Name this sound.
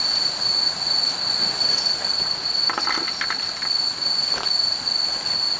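insects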